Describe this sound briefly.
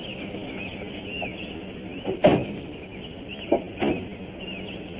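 Outdoor ambience with small birds chirping over and over, and three sharp knocks.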